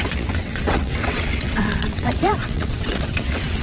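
Steady low background rumble in a store, with a few light clicks and a brief rising voiced sound a little past the middle.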